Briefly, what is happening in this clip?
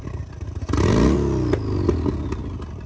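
Turbocharged, carbureted Harley-Davidson Sportster 1200 air-cooled V-twin running, exhausting through the turbo's open, unmuffled downpipe. It runs steadily for most of the time.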